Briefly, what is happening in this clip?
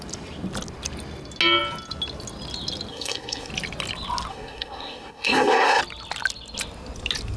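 Dandelion-flower infusion dripping and trickling through a metal sieve into a clay bowl as a cheesecloth bag of flowers is held and squeezed over it. A few sharp knocks come in between.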